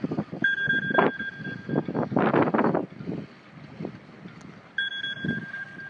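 Wind buffeting the microphone in uneven gusts. A steady high tone sounds twice through it: from about half a second in for a second and a half, and again near the end.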